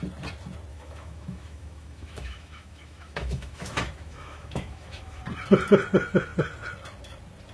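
A cat playing on a wooden floor by a wooden step stool: scattered light knocks and scuffs, with a few sharper knocks a little before the middle. Just past the middle comes a quick run of about six short pitched pulses, about five a second, the loudest sound here.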